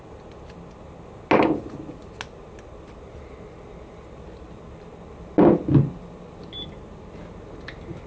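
Knocks and clicks of hybrid battery cell sticks and a small screwdriver being handled and set down on a wooden workbench: one sharp knock about one and a half seconds in, a double knock a little past halfway, and faint ticks between.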